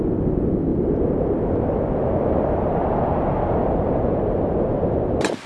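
Steady wind rumbling on the microphone. About half a second before the end it cuts to sharp clicks and rustling as a bag is opened and handled.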